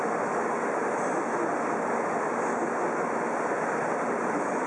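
N700 series Shinkansen train standing at a station platform, giving out a loud, steady rushing noise that does not change.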